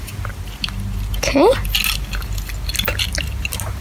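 Small plastic clicks and taps of Lego bricks being handled and pressed together onto a model car, scattered irregularly. A brief rising vocal "hm" about one and a half seconds in.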